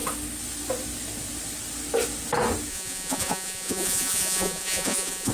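Kitchen handling clatter: scattered light clinks and knocks of dishes and utensils, the loudest a sharp knock about two and a half seconds in, over a faint steady hum.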